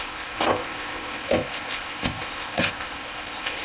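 Four light, sharp clicks spread over about two seconds, with a few fainter ticks between: hands working a one-handed bar clamp and the clamped guitar neck during a neck-reset glue-up.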